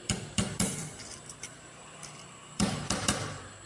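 Hammer blows on the rear camera of a Spice mobile phone lying on wooden boards: sharp knocks in quick groups, three near the start, three more about three seconds in, and a harder blow just before the end.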